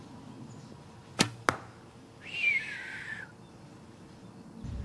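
A 55-pound Bear Grizzly recurve bow shot: a sharp pop as the string is released, then the arrow striking a bag target about a third of a second later. About a second after, a short high whine falling in pitch.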